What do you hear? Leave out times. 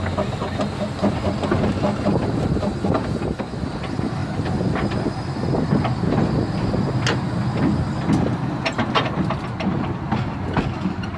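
Kerr Stuart Wren class narrow-gauge saddle-tank steam locomotive under way, heard from its footplate: a steady running noise with many short clicks and knocks from the wheels and motion on the track.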